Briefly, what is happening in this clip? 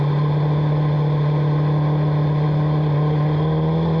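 Autocross race car engine running hard at high revs.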